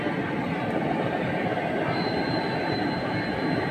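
Steady loud rushing noise, with a thin high whine coming in about halfway through.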